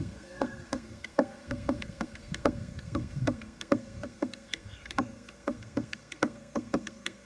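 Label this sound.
buzz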